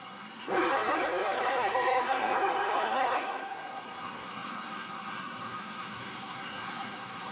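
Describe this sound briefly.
CSX freight locomotive's multi-chime air horn blowing a long blast, a short one and another long one, the pattern sounded for a grade crossing. Under and after the blasts the train's rumble grows louder as it nears.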